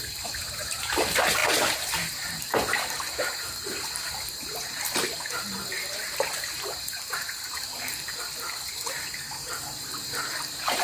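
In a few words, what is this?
water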